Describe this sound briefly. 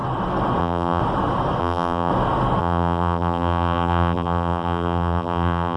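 Steady road noise inside a moving car's cabin: tyre hiss and a low engine hum, picked up by the dashcam.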